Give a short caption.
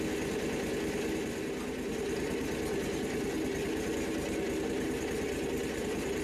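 Gasoline engine of a portable bandsaw mill running steadily.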